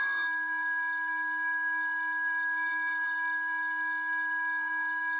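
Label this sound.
modem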